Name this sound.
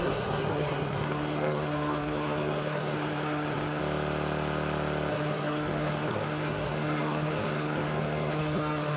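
lawnmower engine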